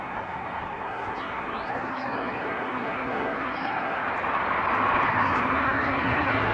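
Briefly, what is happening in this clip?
High Speed Train (InterCity 125) diesel passenger train passing: the rush of wheels on the rails.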